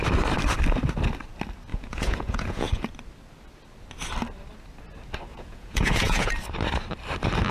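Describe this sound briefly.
Wind buffeting the boat-mounted action camera's microphone.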